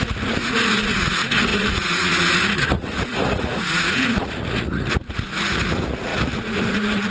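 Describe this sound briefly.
Tricopter's three NX-4008 brushless motors with 10-inch props, heard from the onboard GoPro, whining with their pitch rising and falling as the throttle changes, over a buzzing rattle from a broken cover plate. The uploader suspects vibration.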